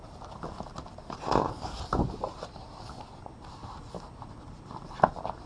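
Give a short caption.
Pages of a large picture book being turned and pressed flat by hand.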